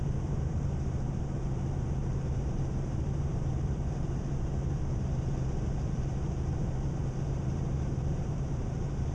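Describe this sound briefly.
Helicopter engine and rotor noise heard inside the cabin in flight: a loud, steady drone with a strong low hum.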